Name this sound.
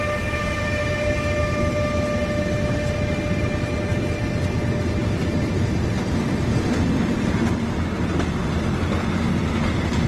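electric train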